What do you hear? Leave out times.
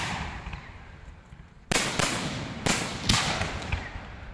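Aerial firework shells bursting overhead.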